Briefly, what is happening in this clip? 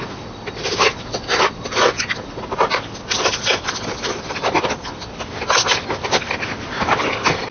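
Small scissors snipping packaging ties and tape with scattered sharp clicks, and plastic packaging rustling and crinkling as a doll is freed from its box.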